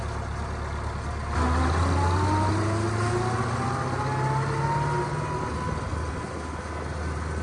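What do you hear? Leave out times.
1972 International Harvester 1468's V8 diesel engine driving the tractor.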